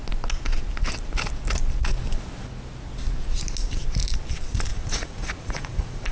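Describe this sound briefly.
A run of small sharp clicks and light scrapes from handling small plastic cosmetic bottles: a cap being twisted open and applicator tips tapping and dragging on glass dishes.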